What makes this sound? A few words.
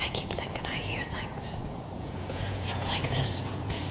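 whisper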